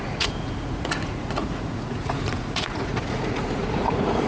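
A few scattered, sharp light clicks, irregularly spaced, over a steady outdoor background hiss.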